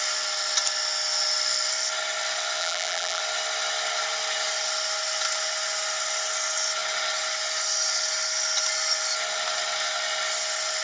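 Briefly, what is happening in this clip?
Bandsaw running and cutting through a glued-up hardwood board of maple, cherry and walnut, trimming its ends square.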